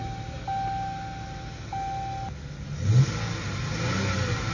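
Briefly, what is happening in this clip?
Car running, heard from inside, with a warning chime sounding in long, evenly repeated beeps.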